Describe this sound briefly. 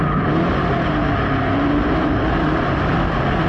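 Dirt modified race car's V8 engine running at race speed, heard from on board.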